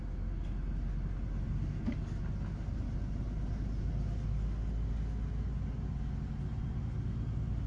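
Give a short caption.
A moving city bus heard from inside the cabin.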